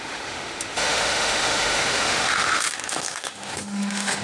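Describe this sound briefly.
Hard plastic toys cracking and snapping under a slowly rolling car tyre, in two clusters of sharp cracks.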